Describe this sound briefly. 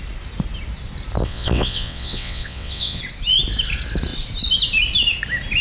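Woodland songbirds singing.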